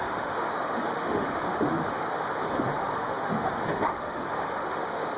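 Fast river current rushing and splashing around a drifting boat, a steady churning water noise, with one brief knock about three and a half seconds in.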